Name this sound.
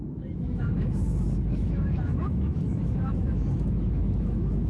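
airplane cabin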